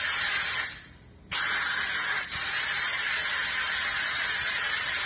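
Compressed air hissing from a handheld air gun fed through a moisture-removing filter line. The blast stops about a second in, starts again suddenly half a second later, falters briefly, then runs on steadily.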